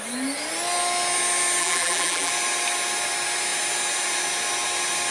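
CNC router's new VFD-driven spindle spinning up, its whine rising in pitch over about the first second, then running steadily at about 20,000 RPM with a high, even whine and hiss.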